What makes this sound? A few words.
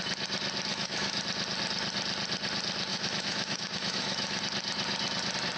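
moped engine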